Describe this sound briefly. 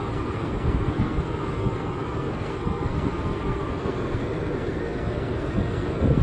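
CC206 diesel-electric locomotive's engine running steadily as it moves slowly up to a string of flat wagons.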